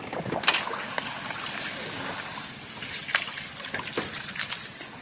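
Water splashing and trickling as a small wooden canoe is hauled along a fishing line by hand through water hyacinth, with a few sharp clicks.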